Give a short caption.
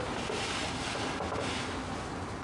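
Scattered light clicks and knocks with some rubbing and rustling: hands handling the new oil filter and working in the engine bay as the filter is lowered into its mounting.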